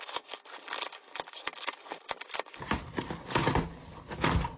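Layers of an 18 cm giant plastic 3x3 Rubik's cube being turned by hand through an algorithm: a run of quick plastic clicks and scrapes, with a few louder clacks a little past halfway. The cube is dry and unlubricated.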